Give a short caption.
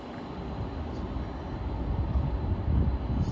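Diesel locomotive rumble.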